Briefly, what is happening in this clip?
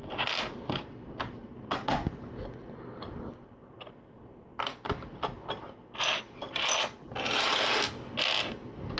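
Plastic LEGO bricks clicking and clattering as small pieces are handled and pressed onto the model: a string of separate sharp clicks.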